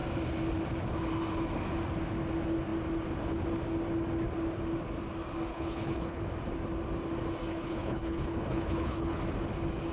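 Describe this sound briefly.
Airbus A330-300 airliner's twin jet engines at take-off power as it rolls down the runway past and away.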